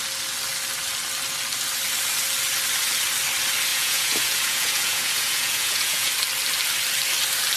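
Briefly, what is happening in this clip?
Bacon sizzling on a hot gas-fired griddle plate.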